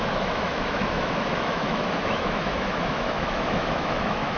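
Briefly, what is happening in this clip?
River water rushing steadily over rocks, an even wash of noise.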